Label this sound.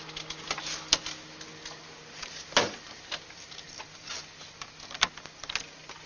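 clicks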